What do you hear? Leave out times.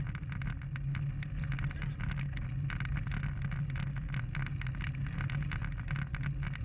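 Steady rumble of wind and road vibration picked up by a camera mounted on a road bike while riding on asphalt, with a strong low hum throughout.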